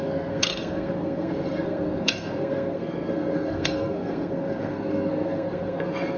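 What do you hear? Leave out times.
Hand tools clinking against a bare engine's cylinder head.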